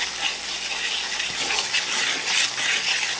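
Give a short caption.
Flour sizzling in hot oil in a skillet as a gravy roux.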